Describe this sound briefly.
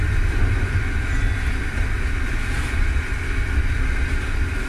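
Cabin sound of a 1963 Düwag GT6 tram under way.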